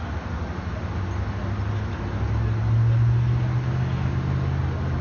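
Road traffic: cars driving past with a steady low rumble that swells louder about halfway through.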